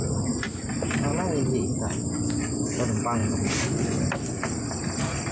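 A steady high-pitched insect chorus, with two sharp clicks, one about half a second in and one near the end.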